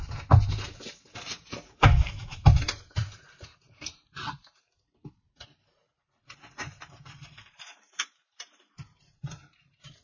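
A stack of lined paper sheets rustling and bumping as gloved hands work a small plastic clamp onto its edge, followed by scattered light clicks and taps and a short rustle of paper near the end.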